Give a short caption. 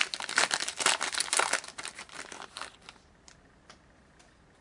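A foil wrapper on a 2011-12 Contenders hockey card pack is torn open.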